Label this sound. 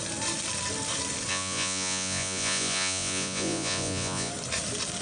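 frying sausage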